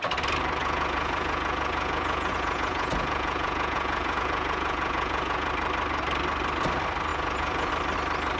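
Miniature walking tractor's engine running steadily with a fast, even chug, with a light click three times.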